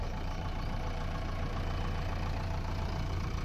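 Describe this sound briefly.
JCB backhoe loader's diesel engine idling steadily.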